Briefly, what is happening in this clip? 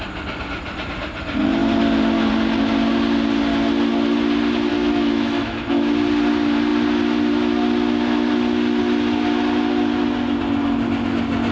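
Steam locomotive whistle blowing a long, loud chord of several tones.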